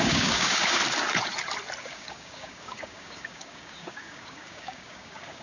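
A dog jumping into a lake with a loud splash that fades over about a second and a half, followed by faint, scattered water sounds as it swims out to fetch a toy.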